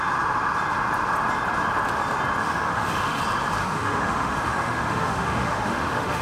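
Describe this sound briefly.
Loud, steady vehicle noise: an even, unchanging hiss-like drone that holds without a break, with no distinct horn, squeal or impact.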